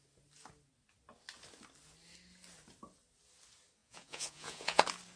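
Scattered light clicks and scuffs, then a few sharper knocks, the loudest about five seconds in, over a faint steady hum.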